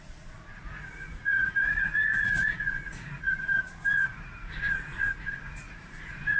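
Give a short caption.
Storm wind whistling through window roller shutters.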